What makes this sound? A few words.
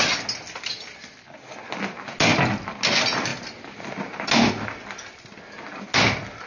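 demolition tool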